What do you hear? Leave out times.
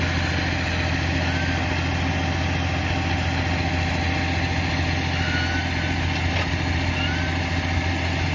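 Farm tractor diesel engine running steadily at a constant speed while it drives the hydraulic tipper lifting the loaded trolley bed to dump earth.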